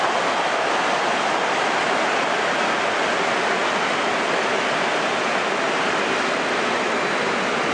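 Large football stadium crowd making a steady, even noise, with no single shout or chant standing out.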